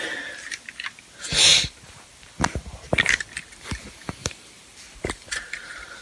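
A motorised LEGO truck's electric motors whining briefly at the start and again near the end, with a short rushing burst and a scatter of sharp clicks and knocks in between.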